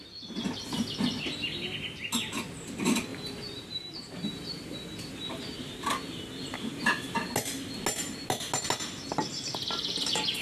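Sharp metallic taps and clinks, with a quick cluster of them about seven to nine seconds in. Birds sing over them, with a quick descending trill of chirps early on and another starting near the end.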